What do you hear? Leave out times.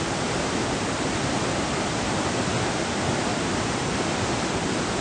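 Waterfall and a rocky stream cascading over boulders: a loud, steady rush of falling water.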